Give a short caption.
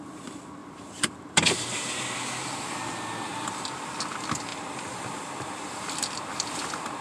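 Inside a car.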